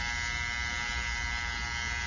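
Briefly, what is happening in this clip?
Cordless electric hair clippers buzzing steadily while cutting a fade on the side of a man's head.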